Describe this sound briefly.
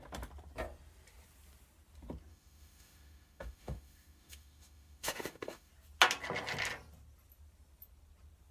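Handling noises on a steel workbench.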